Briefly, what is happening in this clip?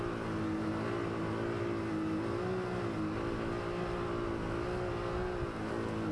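Can-Am Maverick X3 Turbo RR's turbocharged three-cylinder Rotax engine revving up and down as the machine is driven hard.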